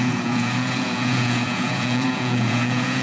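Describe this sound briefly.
John Deere 6810 self-propelled forage harvester and John Deere 6900 tractor working together, chopping grass silage and blowing it into the tractor's trailer.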